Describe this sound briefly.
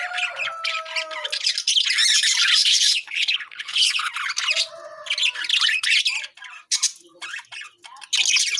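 A flock of small parrots chattering and squawking almost without letup: a dense, high twittering with short, lower squawks mixed in and a couple of brief pauses.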